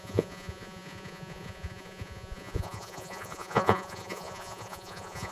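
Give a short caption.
A coconut-milk curry in a pan being stirred while it simmers: liquid sloshing.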